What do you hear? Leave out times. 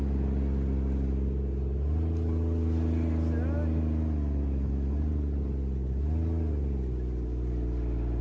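Three-cylinder diesel engine of a Kubota RTV 900 utility vehicle running under way, heard from the driver's seat.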